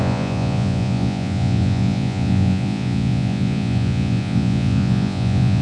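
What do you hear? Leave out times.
Steady low hum of running factory machinery, throbbing slightly.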